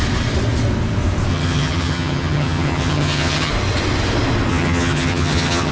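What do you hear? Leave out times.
Double-stack intermodal container cars rolling slowly past at restricted speed: a steady low rumble of steel wheels on rail, with scattered knocks and clanks.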